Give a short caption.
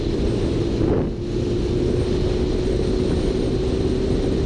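A motor vehicle driving, its engine running under dense low road and drive noise, with the engine pitch creeping slowly upward.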